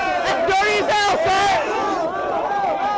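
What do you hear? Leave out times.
A group of men yelling and hollering.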